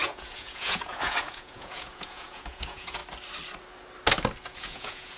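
Cardboard box being opened and handled: a run of short scrapes and rustles, with one sharp knock a little past four seconds in.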